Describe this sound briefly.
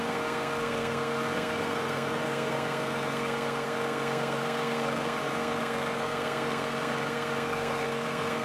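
2010 Toyota Camry's 2GR-FE 3.5-litre V6, at 161,500 miles, idling steadily as it warms up after a cold start.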